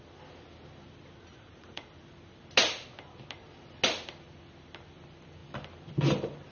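Three sharp knocks, the first two short and the third heavier and longer, spaced about one and two seconds apart, over a faint steady background hum.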